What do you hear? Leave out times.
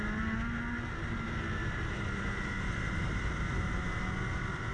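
BMW S1000 sportbike's inline-four engine pulling along a road under heavy wind rush, heard from the rider's own bike.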